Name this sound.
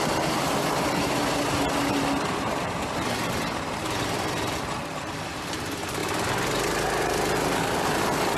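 go-kart engine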